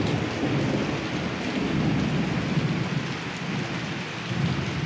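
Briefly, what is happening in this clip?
Steady rain falling, with two rolls of thunder.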